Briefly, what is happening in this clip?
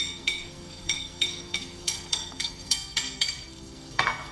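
Fish fillets sizzling gently in butter and oil in a stainless steel frying pan over low heat. A metal spoon clicks and scrapes against the pan and plate.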